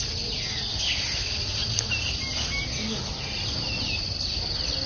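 Insects chirping steadily in a constant high drone. A short series of about four higher chirps comes about two seconds in, along with a single sharp click.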